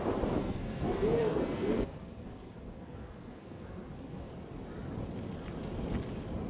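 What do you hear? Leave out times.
Wind-driven waves on a flooded reservoir, surging and breaking against the shore and a sloping stone embankment, with wind buffeting the microphone.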